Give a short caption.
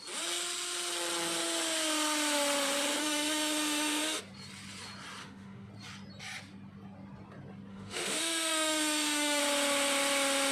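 Mailtank 32V brushed-motor cordless hammer drill boring into a concrete wall with a 10 mm masonry bit.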